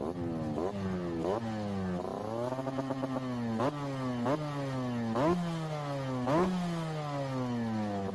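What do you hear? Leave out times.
Yamaha RX-King two-stroke single-cylinder engine, breathing through a Mbah Ranto underbelly aftermarket exhaust, is revved again and again in short throttle blips, its pitch climbing and dropping with each one.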